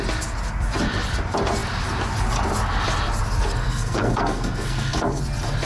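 Screwdriver working a screw in a sheet-metal electrical panel: a few scattered metal clicks and scrapes as the tool turns and shifts, over a steady low hum.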